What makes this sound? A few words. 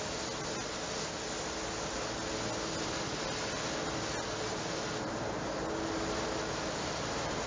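steam locomotive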